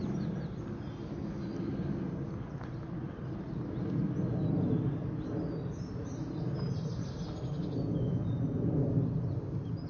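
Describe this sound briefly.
Small songbirds chirping on and off in high, quick phrases over a steady low outdoor rumble.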